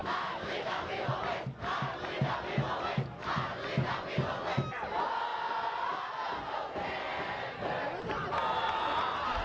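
A student crowd in the stands cheering and yelling all together. For the first half, a steady beat of low thumps runs under it, about two or three a second, and later come long shouts held together.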